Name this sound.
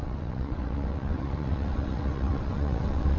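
wind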